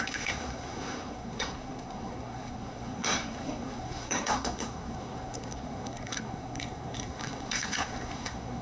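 Eggs being tapped and cracked against a small white ceramic ramekin: scattered taps and clinks of eggshell on ceramic, the sharpest clink about three seconds in.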